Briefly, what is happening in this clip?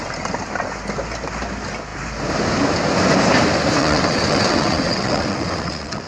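Tractor engine running while its tipping trolley dumps a load of fired clay bricks, which slide off and clatter onto the ground in a long, dense rush.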